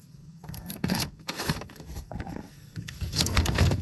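Key turning in a car roof box's lock, followed by a series of short plastic clicks and rattles as the lid's latches are released.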